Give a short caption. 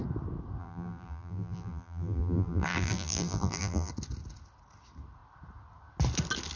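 Pétanque shooting practice.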